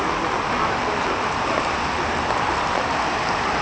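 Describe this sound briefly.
Steady rain falling on a wet city street, an even hiss.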